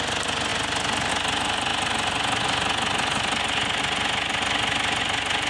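Mazda BT-50's 2.5-litre four-cylinder turbo diesel idling steadily, heard from over the open engine bay.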